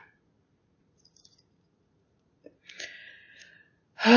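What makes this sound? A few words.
sigh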